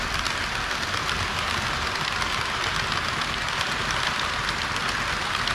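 HO-gauge model train running on the track: a steady whirr of wheels and motor with a thick patter of fine clicks from the wheels on the rails.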